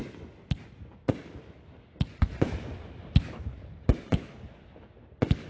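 Aerial firework shells going off in a fireworks display: sharp bangs at uneven spacing, about one to two a second, each trailing off in an echo.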